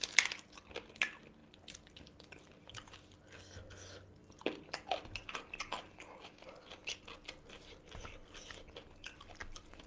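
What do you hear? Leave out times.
Close-miked chewing and biting as a person eats rice, curry and chicken by hand: irregular wet mouth clicks and smacks with some crunching bites.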